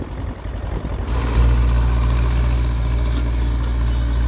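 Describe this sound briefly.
Farm tractor diesel engines working in a field, heard in several cuts.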